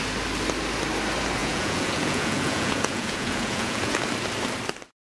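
Steady rain falling, an even hiss dotted with the small ticks of single drops landing. The sound cuts off abruptly about four and a half seconds in.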